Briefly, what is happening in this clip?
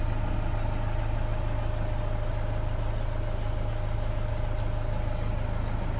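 Diesel engine of an Iveco 72C17 refrigerated truck idling with a steady low hum.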